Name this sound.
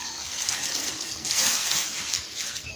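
plastic bag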